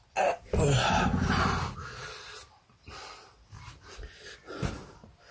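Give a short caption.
A man breathing hard under strain during a plank.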